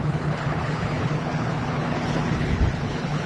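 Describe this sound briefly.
Diesel locomotive engine running with a steady low drone as the train rolls slowly with its freight cars.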